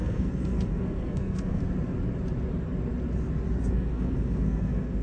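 Steady low rumble of a car driving at motorway speed, heard from inside the cabin: tyre, road and engine noise.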